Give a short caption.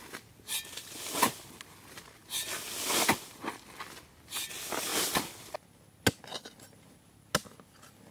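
A hoe striking hard, dry earth over and over as a trench is dug out.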